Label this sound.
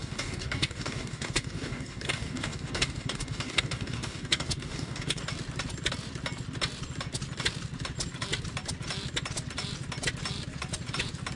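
stationary engine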